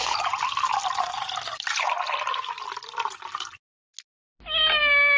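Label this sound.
pouring liquid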